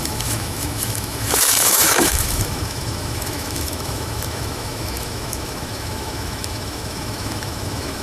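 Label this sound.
insect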